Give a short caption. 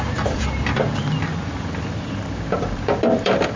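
Wire mesh basket of a stainless steel deep fryer clinking and knocking against the pan as it is handled and lifted out.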